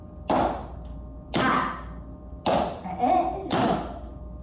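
Body percussion keeping a steady beat: one sharp strike about every second, each ringing briefly in the room, with a faint voice between the strikes.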